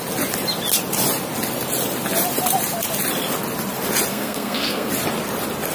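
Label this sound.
foliage rustling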